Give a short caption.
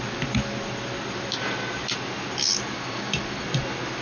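Torque wrench ratcheting in short bursts while the water pump head's top-plate hex nuts are tightened to 35 foot-pounds, with a few sharp metallic clicks.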